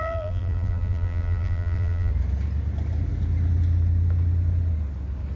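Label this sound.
pickup truck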